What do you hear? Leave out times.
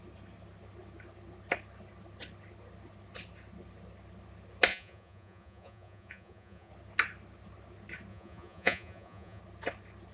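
Kitchen knife slicing green hot peppers on a plastic cutting board: about a dozen sharp, irregular taps of the blade striking the board.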